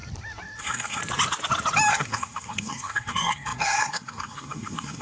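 Pavlovskaya chickens clucking and cackling in a quick run of short, pitched calls, thickest and loudest in the middle, over a steady low rumbling noise.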